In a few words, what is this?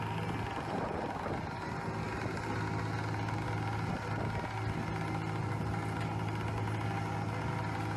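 boat engine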